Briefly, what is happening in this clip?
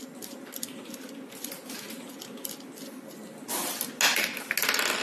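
Small metal parts handled at the nose of a rotary tool: light scattered clicks.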